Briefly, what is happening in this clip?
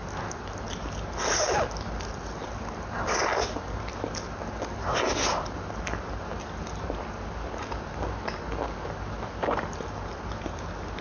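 Close-miked mouth sounds of a person eating mutton curry with rice.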